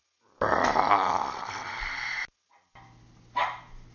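A dog growling loudly for about two seconds, starting and stopping abruptly with a moment of dead silence before and after it.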